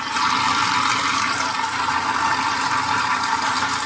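Food processor running steadily, its blade whirring through soft cream cheese batter to blend in granulated sweetener.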